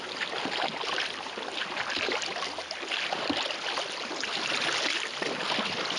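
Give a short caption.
Canoe paddle strokes splashing and river water rushing along the hull of a Dagger Ocoee whitewater open canoe.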